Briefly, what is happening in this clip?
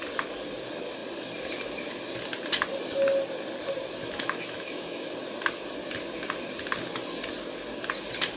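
Computer keyboard keys clicking irregularly, singly and in quick runs, as a game is played from the keyboard. A few brief faint tones sound now and then under the clicks.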